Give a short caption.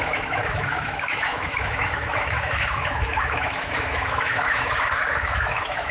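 Water splashing and churning as a densely stocked pond of catfish thrash at the surface for thrown feed pellets, over the steady splash of water pouring in from an inlet pipe.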